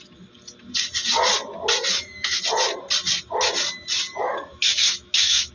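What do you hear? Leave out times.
Stiff plastic scrub brush scrubbing a crab's shell at a sink.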